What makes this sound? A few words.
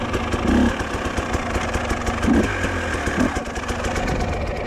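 motorcycle engine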